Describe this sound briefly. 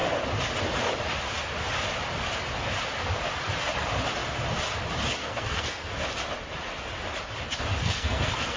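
Continuous rushing roar of an erupting Kilauea lava fissure, like heavy surf.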